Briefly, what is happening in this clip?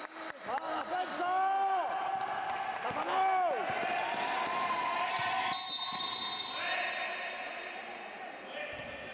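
Sounds of a basketball game in a large hall: the ball bouncing on the court, with voices calling out over it and the hall's echo.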